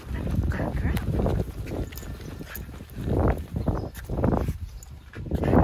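Footsteps and movement while walking on a concrete sidewalk with a dog on a leash: a run of irregular soft thumps and rustles, a few a second.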